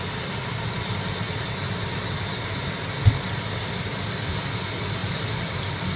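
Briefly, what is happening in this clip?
Steady, even rushing of running water in a bathtub or shower.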